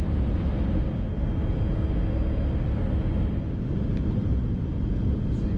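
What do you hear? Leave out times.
Jet airliner engine and cabin noise heard from inside the cabin during takeoff.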